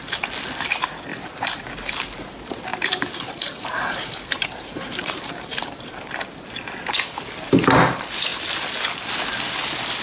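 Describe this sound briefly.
Close-up eating of spiced ribs: wet chewing, biting and tearing of meat off the bone, with many small mouth clicks and the crinkle of plastic food gloves.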